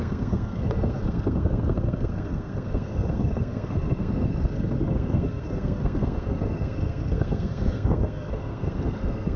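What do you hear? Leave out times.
A small fishing boat's motor runs steadily while it is under way, with wind buffeting the microphone and waves rushing and splashing against the hull.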